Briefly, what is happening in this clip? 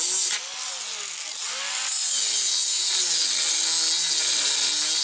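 Cordless angle grinder grinding metal. Its motor pitch sags and recovers under load.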